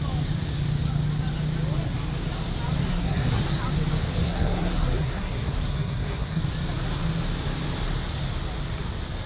Ln., Zhongzheng Rd., Yuanlin City - Walking on the road
Walk through the market, Traffic sound, Selling voice
Yuanlin City, Changhua County, Taiwan, January 2017